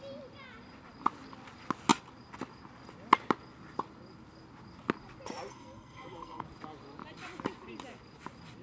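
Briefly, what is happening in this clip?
Tennis rally on a clay court: sharp pops of the ball coming off the rackets, singly and in quick pairs.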